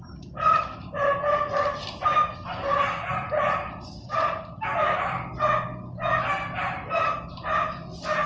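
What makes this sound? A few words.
dog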